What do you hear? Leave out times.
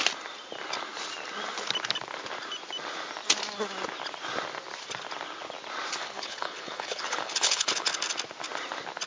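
Footsteps on railway track ballast and sleepers: an irregular run of short gravelly steps, some louder than others.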